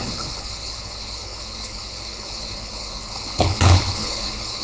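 Craft materials being handled on a cutting mat: a steady faint hiss, then two quick knocks close together with a low thump, about three and a half seconds in.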